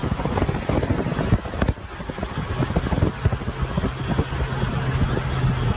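Vehicle noise at highway speed: a steady low engine drone under rushing road and wind noise, with the wind buffeting the microphone.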